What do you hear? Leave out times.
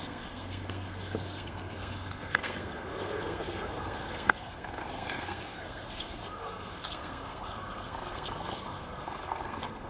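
Outdoor background ambience: a steady hiss with faint bird chirps and a few sharp clicks.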